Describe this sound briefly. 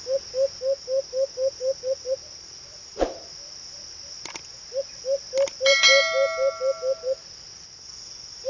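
White-eared brown dove (alimokon) calling.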